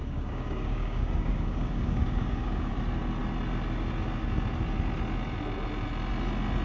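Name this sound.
diesel engine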